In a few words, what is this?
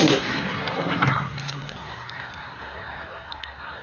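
shotgun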